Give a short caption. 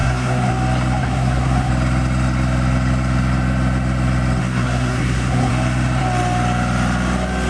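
John Deere 240 skid steer's 2.9-litre four-cylinder diesel running steadily as the machine drives and turns.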